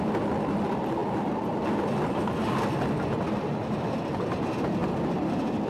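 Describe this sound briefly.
Steel wheels of open narrow-gauge slate wagons rumbling steadily along the rails as the gravity train freewheels downhill, with occasional sharp clicks from the track.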